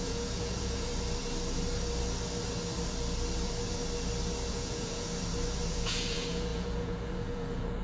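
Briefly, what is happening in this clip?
Rail-car toilet running its flush cycle.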